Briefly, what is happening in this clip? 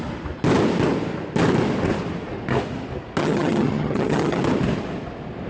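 Italian fireworks batteria.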